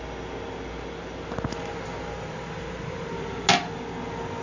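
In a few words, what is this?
railcar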